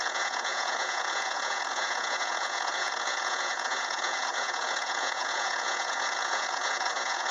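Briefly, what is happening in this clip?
Craftsman 6-inch metal lathe and its cross-slide power-feed motor running steadily while a 3/8-inch end mill faces a steel block: an even, continuous mechanical whir with cutting noise, a slow facing pass in progress.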